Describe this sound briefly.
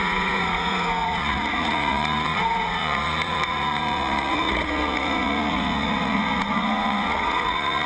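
Kawasaki Ninja parallel-twin race engine heard from on board, held at high revs.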